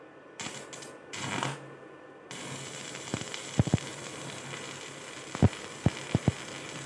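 Stick welding arc from a RYU 450-watt IGBT inverter welder set to 100 amps. A few short bursts as the electrode is struck, then from about two and a half seconds in a steady hiss of the burning arc, with sharp pops now and then.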